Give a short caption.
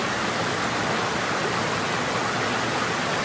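Mountain stream rushing steadily over rocks, with four sharp clicks spread through it, the last two close together.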